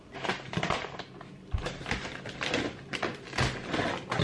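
Breakfast clatter: a spoon and dishes clinking and knocking in a quick, irregular run of sharp clicks.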